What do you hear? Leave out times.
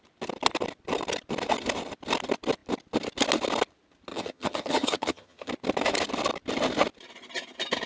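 Hacksaw sawing back and forth through the stainless-steel wall of a Hydro Flask insulated bottle, a rough rasping stroke after stroke.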